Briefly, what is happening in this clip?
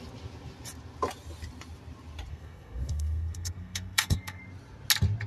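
Hands working among the parts and wiring of a van's engine bay.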